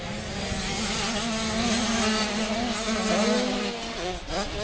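Motocross bike engines racing on a track, a high buzzing note held fairly steady, then revving up and down in quick swings near the end as the throttle is worked.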